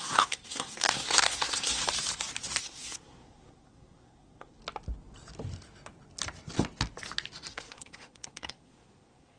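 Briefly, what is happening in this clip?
Kitchen handling sounds: scattered knocks and clinks of a knife and a block of butter against a small stainless steel saucepan.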